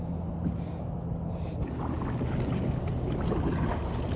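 Water sloshing against a plastic kayak hull and wind on the microphone, with kayak paddle strokes splashing in the water in the second half.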